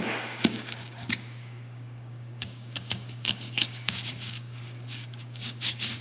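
Chef's knife slicing a peeled yellow onion into thick rings on a plastic cutting board: crisp cutting sounds and clicks of the blade on the board, in two runs with a short pause between and a few more cuts near the end.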